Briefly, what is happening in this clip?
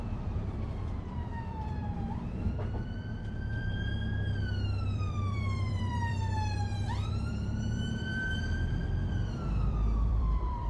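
Emergency-vehicle siren wailing in slow falling and rising sweeps.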